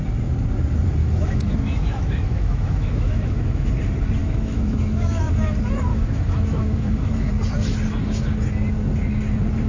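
Steady low rumble of a bus's engine and road noise heard from inside the moving bus, with a constant low hum. Faint voices can be heard in the background around the middle.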